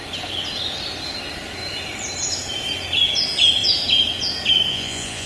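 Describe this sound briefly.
Songbirds singing.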